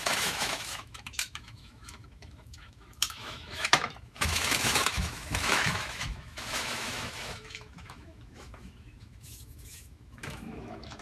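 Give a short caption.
Aluminium foil crinkling and rustling as it is pulled open and handled, with metal tongs clicking.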